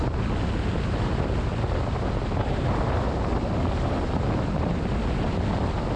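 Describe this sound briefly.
Steady, loud wind rush buffeting an outside-mounted camera's microphone while the pickup drives at road speed, mixed with tyre and road noise.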